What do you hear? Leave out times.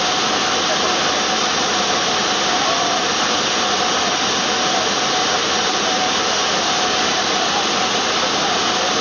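TAI CHAN PSN double-clamper computer panel saw running: a loud, steady machine noise with a faint steady whine, no separate cuts or knocks standing out.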